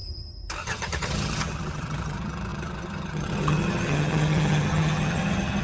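Car engine starting and revving: it catches suddenly under a second in, the engine note rises a few seconds in and holds, then fades out near the end.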